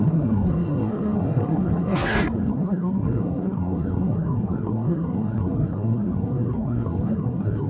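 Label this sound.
police siren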